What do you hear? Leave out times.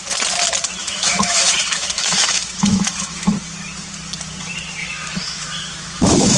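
Dry leaf litter crackling and rustling.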